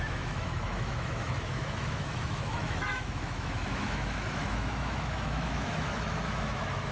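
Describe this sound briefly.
Steady, loud rumble and hiss of road vehicle noise.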